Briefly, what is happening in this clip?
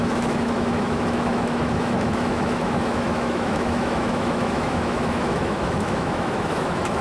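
Steady road noise heard from inside a moving vehicle cruising on a highway.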